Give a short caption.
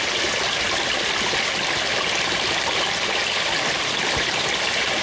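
A shallow forest stream running steadily over rocks, an even, unbroken sound of flowing and trickling water.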